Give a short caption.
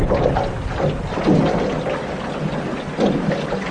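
River current lapping and splashing against the hull of an aluminum Grumman solo canoe in irregular slaps, with wind on the microphone.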